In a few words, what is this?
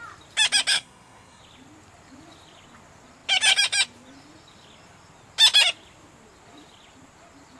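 parakeet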